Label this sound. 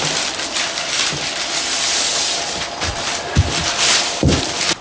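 staple gun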